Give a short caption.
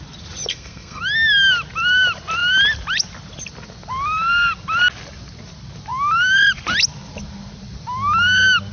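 Baby long-tailed macaque crying.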